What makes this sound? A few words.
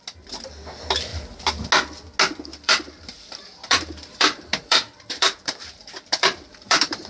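mallet and chisel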